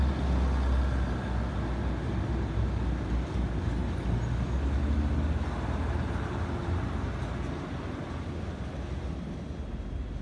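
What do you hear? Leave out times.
Diesel railcar train pulling out of a station. Its diesel engines run steadily.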